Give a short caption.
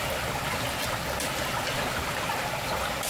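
Hand hoes chopping into and scraping dry, stony soil.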